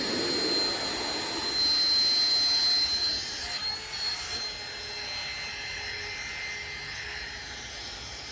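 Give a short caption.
Water from a garden hose running into an inflatable pool.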